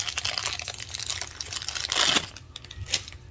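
A thin clear plastic packaging bag crinkling as it is pulled off a plastic phone-holder vent clip: a dense run of small crackles, with a louder rustle a little past halfway.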